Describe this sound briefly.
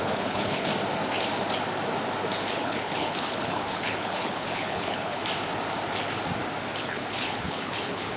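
Rain falling steadily: an even hiss scattered with small drip ticks.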